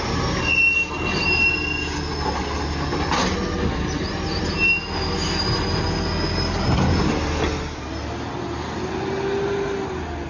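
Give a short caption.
Side-loading recycling truck working a kerbside bin: the diesel engine runs steadily while the hydraulic lifting arm squeals and the wheelie bin bangs a few times as it is emptied and set back down.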